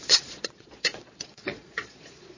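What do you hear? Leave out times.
Metal turner clicking and scraping against a wok while stirring cabbage. A quick run of irregular clicks comes first.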